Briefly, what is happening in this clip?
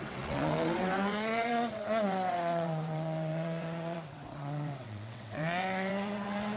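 Rally car engines revving hard as the cars pass on a gravel stage, the note rising and falling again and again through gear changes.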